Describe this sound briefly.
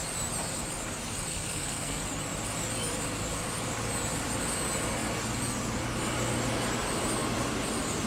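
A large flock of common starlings calling together in a dense, continuous high-pitched chatter of squeaks and whistles.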